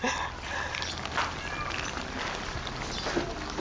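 Pork innards simmering in broth in a wok over a wood fire, a steady soft bubbling hiss, with a short knock about one and a half seconds in.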